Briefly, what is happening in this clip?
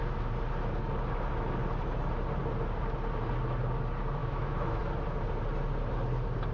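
Scania R580 truck's V8 diesel engine running steadily at low revs during slow manoeuvring.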